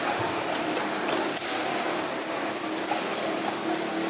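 A large knife working on a big fish on a wooden chopping block: a quick run of short scraping strokes, about four a second, in the second half, over the steady din of a busy market.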